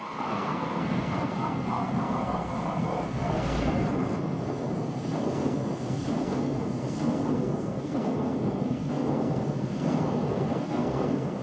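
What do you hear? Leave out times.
Long JR Freight container train passing at speed close by.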